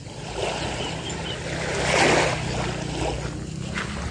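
Small waves lapping on a sandy shore, the wash swelling to a peak about two seconds in and rising again near the end, over a faint low steady hum.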